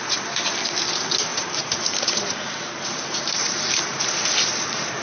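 A ball of stiff flour dough being pressed and smoothed by a gloved hand on a stone countertop: soft rubbing and pressing with scattered light taps.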